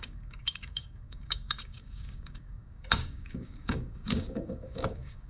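Small metallic clicks and knocks as the aluminium housing of a Bosch VE diesel injection pump is handled and turned over in gloved hands, with one louder clack about two and a half seconds in.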